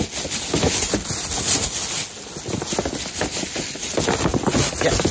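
Plastic shopping bag rustling and crinkling as hands rummage through it and shift boxed toys, in quick irregular crackles with a few knocks.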